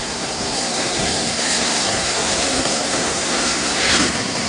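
Loud, steady rushing of flowing water at a mountain water source, with a slightly louder burst of splashing about four seconds in.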